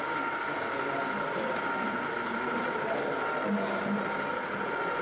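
A small machine running steadily, with a constant whine over a mechanical whirr.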